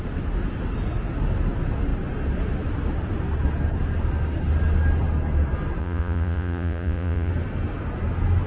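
City street traffic noise: a steady low rumble of vehicle engines, swelling around the middle and again near the end.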